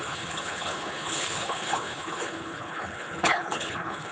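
Cubed papaya and pointed gourd sizzling in hot oil in a wok while being stir-fried down with ginger-cumin paste. A few quick clinks of the spatula against the pan come about three and a half seconds in, and again near the end.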